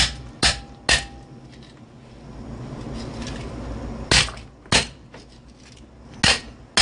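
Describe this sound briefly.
Sharp clicking strikes of a hand tool on the parts of an old Samsung monitor being dismantled for scrap.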